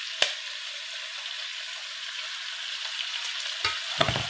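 Duck livers searing in hot bacon fat in a pan: a steady sizzle, with one sharp pop about half a second in and a run of loud crackles and pops near the end as the grease spatters.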